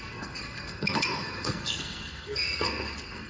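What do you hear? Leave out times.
Tennis balls knocking off rackets and bouncing on the court, a few irregular sharp hits, mixed with short high squeaks of players' shoes.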